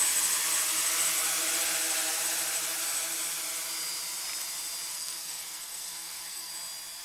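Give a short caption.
Quadcopter's four brushless motors (Roxxy 2827-34) and 11x5 propellers running at hover and climb power with a steady multi-toned hum. It is loudest as the copter lifts off and fades steadily as it flies away.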